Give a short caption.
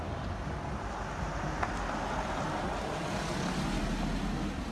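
A vehicle passing along the street.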